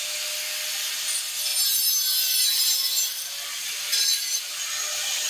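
Small electric angle grinder cutting through a short piece of PVC water pipe: a steady high hiss of the disc in the plastic over the motor's even tone, swelling louder a few times as the disc bites.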